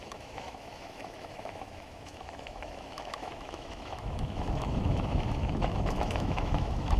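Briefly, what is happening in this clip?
Mountain bike rolling fast downhill over loose dirt and gravel.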